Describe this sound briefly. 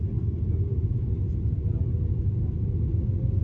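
Boeing 777-300ER's GE90 engines heard from inside the cabin, spooling up to takeoff thrust.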